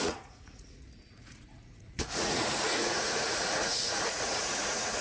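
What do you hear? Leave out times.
Pressure washer jet spraying water onto a muddy tractor tyre and rear hitch.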